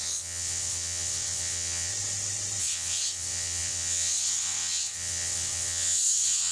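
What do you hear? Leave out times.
Motor-driven wood lathe running with a steady hum while a hand-held turning tool cuts a spinning wooden blank, a continuous scraping hiss of shavings coming off, with a few brief breaks as the tool lifts.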